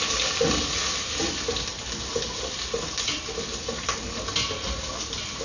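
Bacon sizzling in a stainless steel pot as its fat renders out, with a utensil stirring and scraping it now and then.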